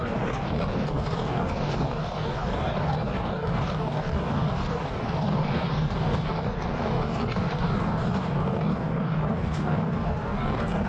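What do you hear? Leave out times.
Electric mountain bike ridden along a dirt forest trail, heard from a camera on the bike: a steady rumble of tyres and wind on the microphone, with many small clicks and rattles from the bike over the ground.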